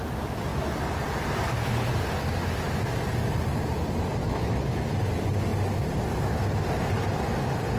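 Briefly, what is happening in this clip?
Atlantic surf breaking on the beach, a continuous wash of noise that swells as waves crash, with wind buffeting the microphone in a low rumble.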